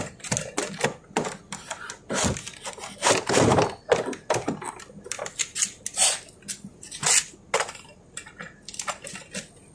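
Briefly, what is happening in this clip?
Audi A4 B8 rear door trim panel being pressed back onto the door: scattered plastic clicks and knocks as it is handled and its retaining clips go in.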